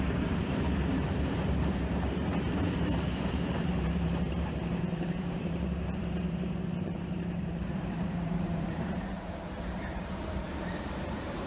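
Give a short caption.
MÁV M41 diesel-hydraulic locomotive, its engine running steadily at idle.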